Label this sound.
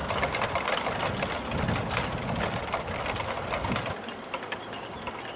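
wind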